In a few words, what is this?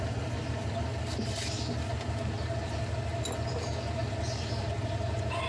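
rooster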